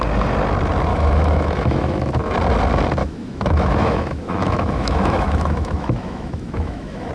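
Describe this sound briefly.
An oak tree creaking and popping in blizzard winds, recorded through a hole in its trunk: gusting wind noise with a deep rumble, broken by sharp pops and knocks from the wood.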